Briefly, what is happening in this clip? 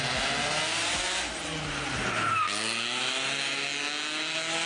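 Car engine revving hard.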